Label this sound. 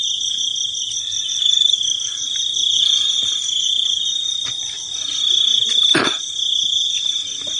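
cricket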